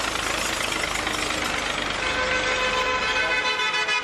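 Road traffic passing, then a vehicle horn sounding from about two seconds in, held with a rapid pulsing towards the end.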